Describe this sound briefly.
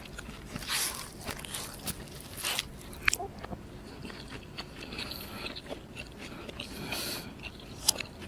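Close-miked mouth sounds of a man biting and chewing flaky roti canai topped with fried egg.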